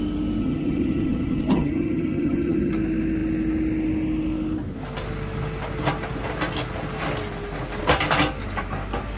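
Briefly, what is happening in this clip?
JCB backhoe loader's diesel engine running under load, its pitch stepping up and down as the digger arm works. Several sharp knocks and clatters of the bucket against rubble and broken bricks.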